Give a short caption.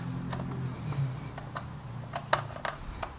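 Light clicks and taps of hard plastic as a hand presses and settles a masked clear canopy onto a plastic model jet's fuselage.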